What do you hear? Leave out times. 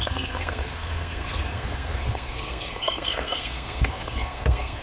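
Small birds chirping in short, scattered calls over a thin, steady high tone, with a low rumble and a few sharp knocks.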